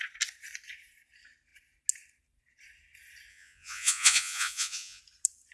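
Paper rustling as a notebook page is turned and the notebook is handled, with a few sharp clicks and taps. It is busiest about three and a half to four and a half seconds in.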